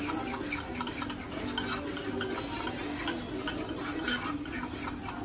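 A metal spoon stirring and scraping a very cold, liquid lychee-and-champagne dessert in a bowl, with light clicks of spoon on bowl, over a steady low hum.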